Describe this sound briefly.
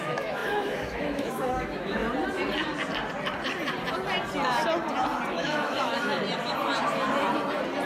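Chatter of many people talking at once, several overlapping conversations with no single voice standing out.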